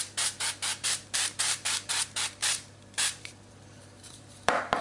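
Olive oil spray bottle spritzing the chicken, a quick run of short hisses about four or five a second, then one more spritz a little later. A single knock near the end.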